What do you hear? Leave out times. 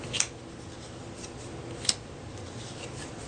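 Paper game cards being laid one at a time onto a pile on a wooden table.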